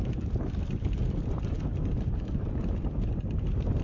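Mountain bike riding down a rough dirt singletrack: a steady rumble of wind buffeting the camera's microphone and tyres rolling over the dirt, with rapid clicks and rattles from the bike over the bumpy ground.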